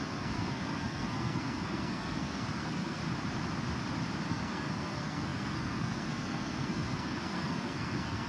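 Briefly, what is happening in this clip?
Steady rush of a rocky mountain river flowing over stones.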